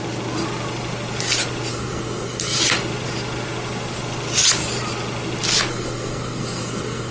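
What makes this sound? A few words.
palette knife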